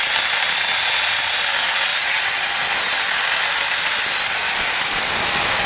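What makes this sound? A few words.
angle grinder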